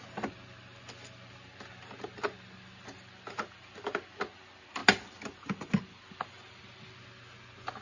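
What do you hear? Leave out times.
Irregular clicks and knocks of hard plastic as an Electrolux ErgoSpace vacuum cleaner's top cover is fitted back onto its body and snapped into place.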